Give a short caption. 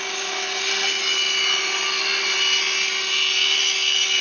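Table saw ripping wooden boards along the fence: a steady motor whine under the harsh rasp of the blade cutting.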